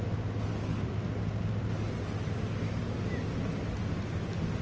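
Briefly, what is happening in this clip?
Steady low hum and rumble of the cruise ship Mein Schiff 1's engines while it is under way.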